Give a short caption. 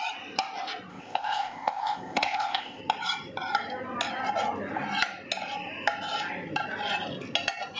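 A metal ladle scrapes thick cooked masala out of a metal pan into a pressure cooker, with repeated sharp, irregular clinks of metal striking metal between the scrapes.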